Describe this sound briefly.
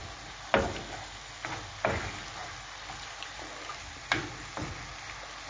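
Mushrooms sizzling in a frying pan as they are deglazed with port.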